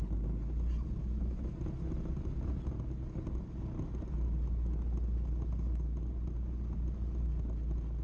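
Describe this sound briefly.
ATV engine running steadily at low speed as the quad crawls over a rocky trail, heard as a strong low rumble from the machine the camera rides on.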